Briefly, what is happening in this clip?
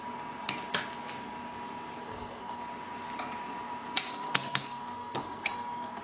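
A hammer tapping a driver tube to seat the upper bearings on a Gorton 9J milling machine spindle shaft. A few single metallic taps come first.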